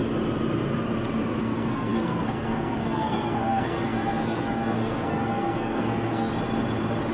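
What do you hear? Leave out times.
R160B Siemens subway car running into a station, heard from inside the car: steady wheel-and-rail rumble with the propulsion motors' whine gliding down in pitch as the train slows.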